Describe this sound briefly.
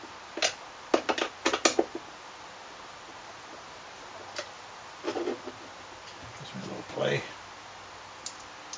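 Intermittent light clicks, taps and rattles of small handle hardware and tools being handled and fitted on a countertop, in a few short clusters with quiet in between.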